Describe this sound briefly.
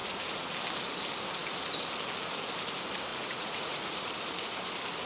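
Steady gentle rain falling on a surface: an even hiss dotted with the ticks of single drops.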